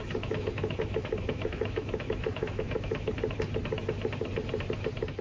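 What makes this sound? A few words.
machine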